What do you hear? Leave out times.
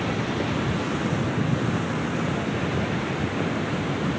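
Steady rushing noise with a low rumble and no distinct events, of the sort that splashing water or a breeze makes.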